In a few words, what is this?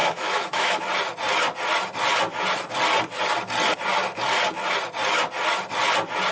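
hand saw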